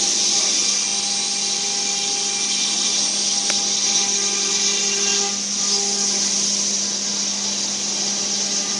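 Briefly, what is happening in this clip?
ATC CNC router spindle running steadily with a high whine while its bit cuts a raised panel into a wooden board.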